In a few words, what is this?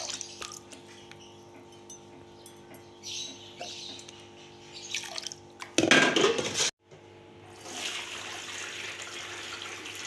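pouring liquid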